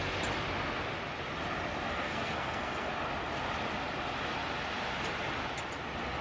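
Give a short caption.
Steady hum and hiss of city traffic, with a few faint clicks.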